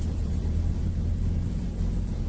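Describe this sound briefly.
LiAZ-4292.60 city bus under way, heard from inside: its diesel engine runs steadily, its pitch stepping up and down several times as the bus speeds up and slows, over a thin high whine.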